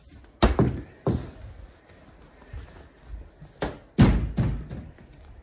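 Several dull thumps and knocks in two groups, one about a second in and one about four seconds in, the loudest just past four seconds.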